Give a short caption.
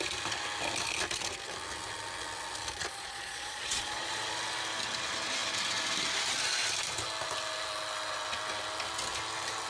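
Battery-powered Tomica toy road playset running: its small electric motor and gears whirring steadily, with die-cast toy cars rattling along the plastic track.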